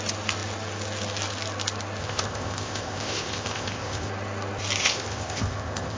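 Eggplant slices frying in a little olive oil in a nonstick pan: a steady crackling sizzle with small pops, over a steady low hum. A click of metal tongs near the start as the slices are turned.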